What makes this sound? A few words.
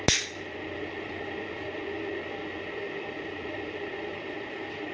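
shotgun action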